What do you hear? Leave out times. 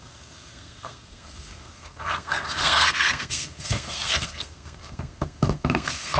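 A sheet of paper being folded and creased by hand: irregular rustling, sliding and crisp creasing strokes.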